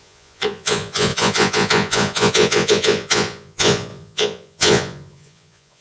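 A steel wedge being hammered into a drilled-out spot-welded seam on a VW T25 scuttle panel: a quick run of light metal-on-metal taps, about six a second, then three harder, spaced blows with a short ring from the panel. The wedge is splitting the two welded panels apart.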